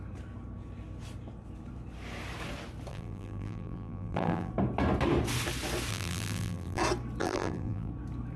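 Low steady room hum, then from about halfway a cluster of sharp clunks and clatters with a rubbing scrape, and two more knocks near the end: hands handling an air fryer and the phone beside it.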